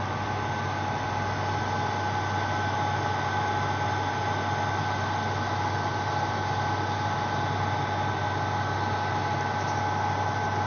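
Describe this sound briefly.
BGA rework station's hot-air heaters and blowers running steadily while heating the graphics card's GPU, a constant whirring rush with a low hum and a high steady whine.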